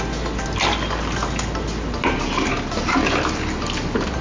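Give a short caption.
A ladle stirring thick chile sauce in a cooking pot, knocking against the pot now and then: about half a dozen irregular knocks over a steady low background.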